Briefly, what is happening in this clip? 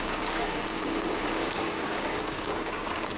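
Ice cream factory machinery running steadily: a constant mechanical hum with a busy patter of small clicks and rattles.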